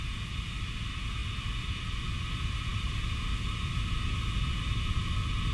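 Low rumbling suspense drone with a steady hiss above it, slowly growing louder.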